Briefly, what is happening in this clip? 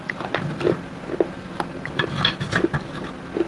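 Pieces of a fired terracotta pot being bitten and chewed along with red clay paste: irregular sharp crunches and clicks.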